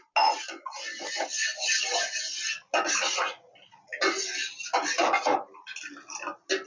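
Steel spoon stirring milk and cooked sago in a steel pot, scraping and clinking against the pot's sides and bottom in several short bouts.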